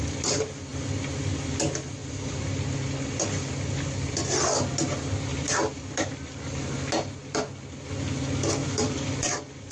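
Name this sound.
ladle stirring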